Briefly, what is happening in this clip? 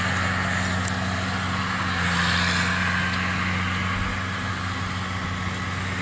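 JCB Fastrac 3200 tractor running steadily while pulling a round baler through oat straw.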